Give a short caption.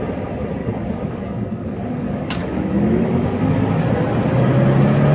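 Cabin sound of a PAZ 32054 minibus running on LPG: its V8 engine and road rumble.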